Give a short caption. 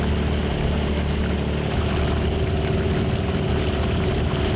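Small outboard motor on a wooden fishing boat running steadily under way.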